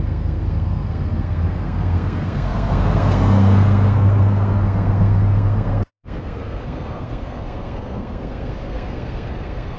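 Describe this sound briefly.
Road vehicle noise.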